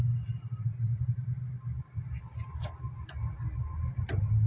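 A steady low hum, with a few faint clicks and rustles from butcher twine being pulled and tied around a raw pork loin.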